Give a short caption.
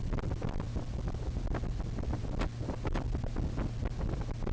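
Loud wind buffeting on the camera microphone over the steady drone of a 50 hp Mercury CommandThrust outboard pushing a small powerboat at speed across the water.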